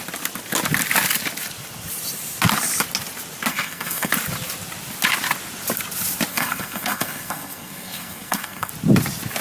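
Green coconuts knocking against one another as they are picked up and tossed onto heaps: sharp separate knocks at irregular intervals.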